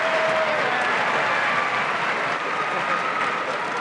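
Large indoor audience applauding, with scattered cheers and voices in the crowd; the applause slowly fades.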